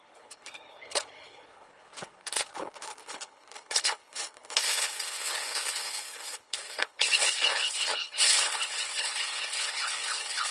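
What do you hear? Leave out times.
Stick welder arc on steel: a few short sharp cracks as the electrode is struck.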